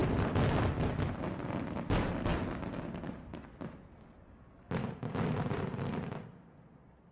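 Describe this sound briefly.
Closing barrage of aerial fireworks shells bursting.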